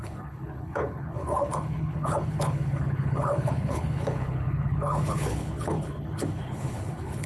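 Tailor's scissors snipping through cloth in a series of short, uneven cuts, trimming excess fabric from a sewn collar seam, over a steady low hum.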